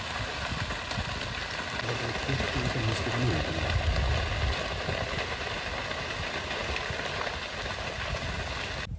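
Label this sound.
grass fire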